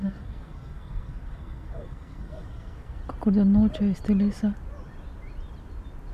tree crown poems, Piramida - horror of first word, silence of last word